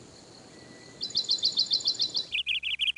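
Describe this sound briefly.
Small songbird chirps and trills from several recordings joined one after another.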